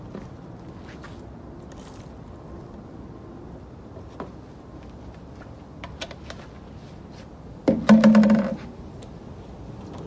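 Light clicks and taps of a plastic tub and a steel wool pad being handled on a wooden tabletop, then, about seven and a half seconds in, a brief buzzing rattle lasting under a second.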